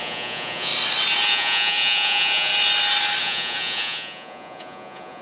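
Table saw running, its blade cutting through a board from about half a second in until about three and a half seconds in; then the sound drops back to a quieter steady hum.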